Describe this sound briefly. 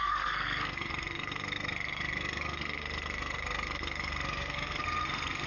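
Go-kart engine running at speed, heard onboard from the driver's seat, its pitch and loudness shifting with the throttle.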